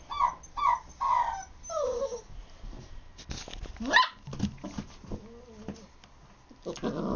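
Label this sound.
puppy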